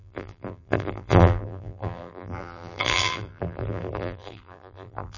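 Plastic retaining clips of a 2013 Mercedes-Benz C300 front door trim panel being pried out with a trim tool: scattered clicks and knocks of plastic against the door, with one sharp thunk about a second in.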